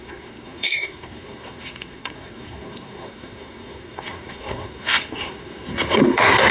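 Metal hand-tool work on a milling machine gearbox: a single sharp, ringing metal clink about half a second in as the hex key and last bolt are worked, then knocks and a louder scraping clatter near the end as the gearbox housing is pulled off the saddle.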